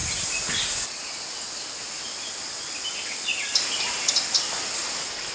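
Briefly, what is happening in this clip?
Outdoor woodland ambience: a steady high-pitched insect drone with scattered short bird chirps.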